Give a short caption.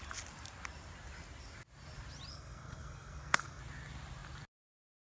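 Outdoor bush ambience.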